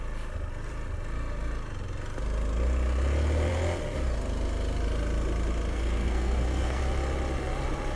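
Motorcycle engine running at low riding speed, its note rising about two and a half seconds in and then holding steady.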